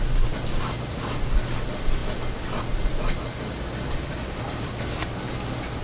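Pencil scratching across drawing paper in many short, quick sketching strokes, louder in the first half.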